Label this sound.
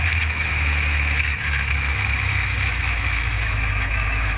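race car engine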